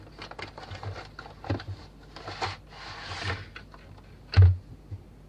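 A cardboard fan box being opened and unpacked by hand: small clicks and taps of the cardboard and plastic, a knock about one and a half seconds in, then a scraping slide as the plastic tray comes out. Near the end a heavy thud on the wooden table is the loudest sound.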